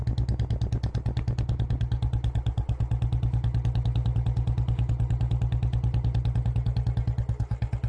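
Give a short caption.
Royal Enfield Bullet 350 BS6's air-cooled single-cylinder engine idling with a steady, even thump from its exhaust.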